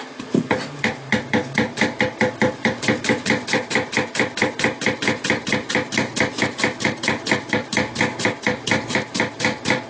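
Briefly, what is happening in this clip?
Kitchen knife thinly slicing a new-season onion on a plastic cutting board.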